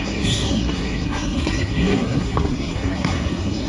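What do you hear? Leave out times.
Tennis rally on a clay court: about ten sharp pops of racket strings hitting the ball and the ball bouncing, unevenly spaced. These sound over a steady outdoor background hiss.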